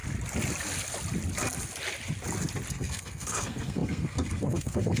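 Wind buffeting the microphone with an uneven low rumble, and two sharp knocks, about a second and a half and three and a half seconds in.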